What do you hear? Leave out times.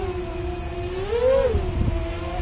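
Electric propeller motors of a Fimi Manta tiltrotor VTOL drone lifting off and hovering, a steady buzzing whine.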